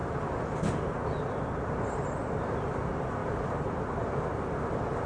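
BR 'Peak' class diesel locomotive's Sulzer engine running steadily as it approaches, with one sharp click about a second in.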